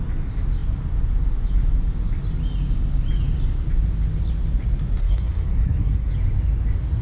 all the mornings of the ... - jun 2 2013 sunday 08:46